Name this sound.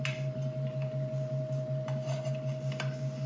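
hum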